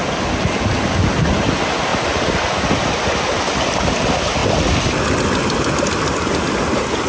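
Steady rushing noise of flowing water, with a few faint low knocks.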